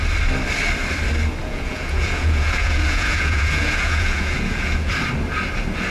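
Rustling and scraping of a caver's suit and body against the rock while sliding through a narrow cave passage, heard close with low rumbling handling noise.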